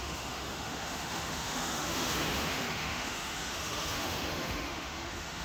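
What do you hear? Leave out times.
Road traffic on a rain-wet street: cars and a city bus pass one after another, tyres hissing on the wet asphalt over a low engine hum, swelling and fading with each vehicle.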